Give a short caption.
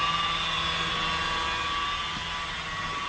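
Handheld power tool's motor running steadily with a whine, as used for color-sanding and buffing fresh urethane paint on a car body.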